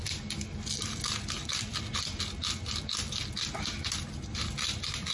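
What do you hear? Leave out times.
Hand-twisted pepper grinder grinding pepper into a pot.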